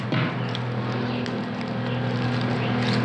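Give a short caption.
A car passing by outside.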